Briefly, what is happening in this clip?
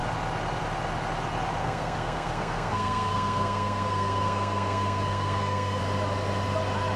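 Fire truck engine running steadily.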